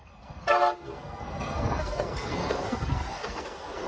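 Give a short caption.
Amtrak Pacific Surfliner passenger train sounding its horn as it approaches.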